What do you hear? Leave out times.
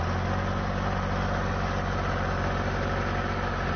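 Kubota 2201 tractor's diesel engine running steadily as the tractor is driven.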